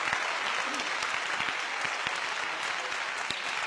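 Audience applauding: a dense, even clapping of many hands that slowly grows quieter.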